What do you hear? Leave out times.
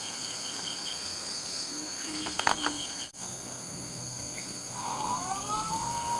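Green pigeons (punai daun) calling.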